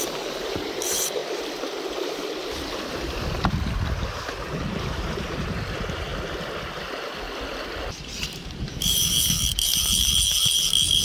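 Footsteps crunching and clicking over loose river cobbles, under a steady rumble of wind buffeting the microphone. For the last couple of seconds a steady high-pitched whine sounds over the rumble.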